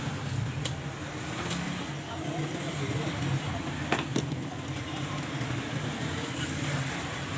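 Steady low rumble of road traffic in the background, with a few light clicks of hand tools on metal parts at a workbench, two of them close together about four seconds in.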